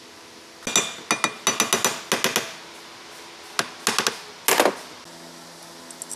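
Quick, irregular run of sharp clicks and taps from small hard objects knocking together: about a dozen in the first couple of seconds, then about seven more a second or so later, and a few faint ticks near the end.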